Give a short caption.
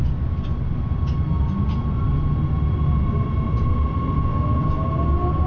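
Forchbahn light-rail train heard from the driver's cab: a steady low rumble with occasional sharp clicks.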